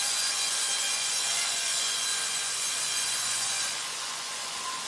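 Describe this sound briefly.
Electric band sawmill (Serra Alpina KE 90) running and sawing a log: a loud, steady noise with several high steady tones.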